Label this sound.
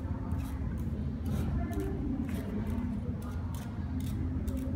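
wooden gears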